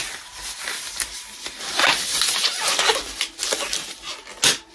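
Disposable gloves being pulled onto the hands: irregular rubbery rustling and stretching, with one sharp snap about four and a half seconds in.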